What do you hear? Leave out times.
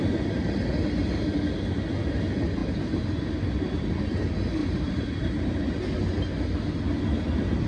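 Freight train's cars rolling past steadily, the continuous noise of steel wheels on the rails.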